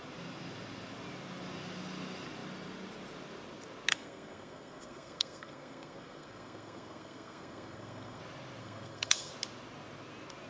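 A few sharp clicks of plastic toy parts being handled: one about three and a half seconds in, another a second or so later, and a quick cluster near the end, over a steady low hum and hiss.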